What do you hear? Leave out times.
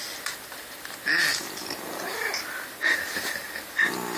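White domestic cat 'talking'.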